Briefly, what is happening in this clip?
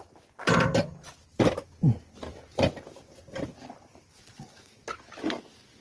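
Irregular rustling, crinkling and scraping with scattered knocks: a person in a disposable protective coverall moving about on dirt and plastic sheeting in a low crawlspace.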